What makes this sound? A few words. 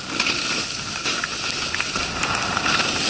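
snowboard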